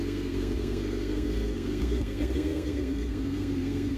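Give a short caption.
Suzuki GSX-R1000's inline-four engine idling steadily with an even, unchanging pitch.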